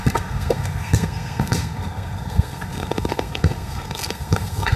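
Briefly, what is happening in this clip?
Toddlers playing with a plastic tee-ball set: scattered sharp taps and knocks of plastic against plastic and concrete, with brief bits of child babble.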